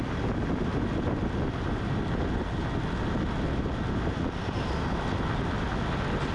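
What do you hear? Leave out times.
Steady road noise of a car driving on a highway: an even, low rumble of tyres and engine that does not change.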